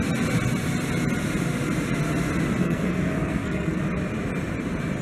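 Pair of Newag Impuls electric multiple units running past along the platform: a steady rumble of wheels on rail with scattered clicks and a faint whine that falls gently in pitch as the train slows on its arrival. The sound eases slightly as the end of the train passes.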